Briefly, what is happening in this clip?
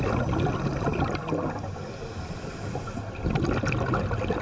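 Scuba breathing heard underwater.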